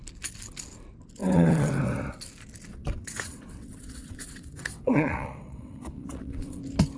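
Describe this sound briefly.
Small bass being unhooked by hand from a Red Eye Shad lipless crankbait: scattered light clicks and jangles from the lure's rattles and treble hooks.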